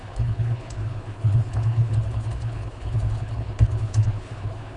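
Computer keyboard typing: scattered single keystrokes, a few short clicks spaced irregularly, over a low steady hum.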